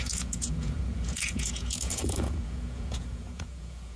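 Small metal screws and bolts clinking together as they are sorted by hand: light clicks in a few short clusters.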